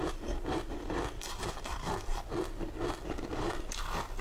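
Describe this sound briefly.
Close-miked chewing of a crunchy food.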